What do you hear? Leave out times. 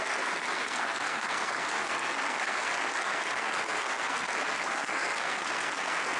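Sustained applause from a large audience, dense and steady without a break.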